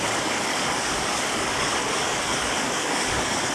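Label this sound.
rain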